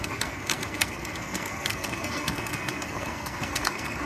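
Battery-powered ride-on toy jeep driving across asphalt: its drive motors and gearboxes run steadily while the hard plastic wheels crackle over grit on the surface.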